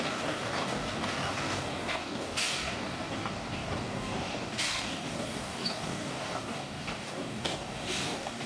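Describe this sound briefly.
Narrow-gauge heritage steam locomotive and its train running toward the station: a steady rumble and hiss.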